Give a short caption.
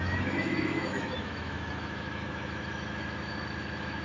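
Fuso 6M70 straight-six diesel truck engine idling steadily while building air pressure, a steady high whine running above it and the level swelling briefly a few times.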